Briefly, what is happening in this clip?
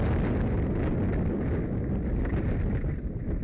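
Heavy wind buffeting on the microphone of a camera mounted on a mountain bike riding fast downhill, mixed with the rattle and clatter of the bike and its tyres over a dirt trail.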